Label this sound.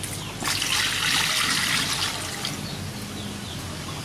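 washing meat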